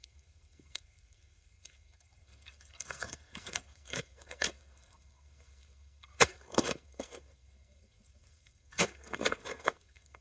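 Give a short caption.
Metal spade digging in a garden bed: irregular scrapes and chops of the blade in soil, coming in short clusters of strokes.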